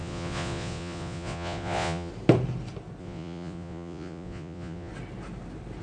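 Oat flakes rustling as they pour from a plastic container into a pot of water, then a single sharp knock a little before halfway. Faint scraping ticks of a spoon stirring the oats in the steel pot follow.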